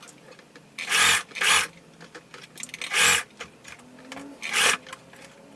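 Dress fabric rubbing in four short rasping bursts as the bunched garment is pushed and pulled through a sewing machine.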